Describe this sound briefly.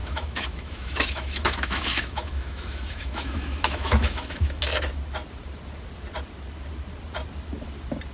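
Paper being handled and slid into place on a paper trimmer, with scattered light ticks and clicks of paper and trimmer.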